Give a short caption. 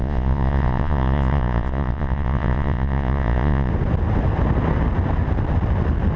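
Mazdaspeed 3's turbocharged 2.3-litre four-cylinder launching at full throttle.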